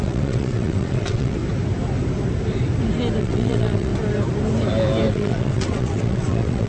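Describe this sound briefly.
Airliner cabin noise: a steady low hum.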